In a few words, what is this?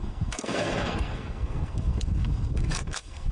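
rifle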